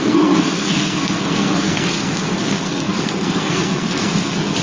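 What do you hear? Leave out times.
Commercial wok range burner running with a steady low rush, while water runs from the wok-station tap and liquid sizzles and boils in the hot wok as it is ladled and vegetables are blanched.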